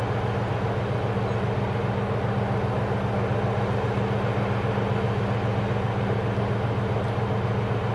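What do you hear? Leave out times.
Steady low drone of a large container ship's engines carried across the water.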